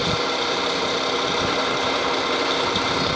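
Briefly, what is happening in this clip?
Roll-off truck's diesel engine running while its hydraulic hoist draws a dumpster container onto the bed: a steady drone with a whine of several steady tones.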